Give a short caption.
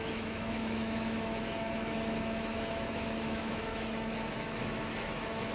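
Cardboard baler and its feed conveyor running: a steady mechanical hum with a constant low tone and a higher tone that comes and goes, over a broad hiss.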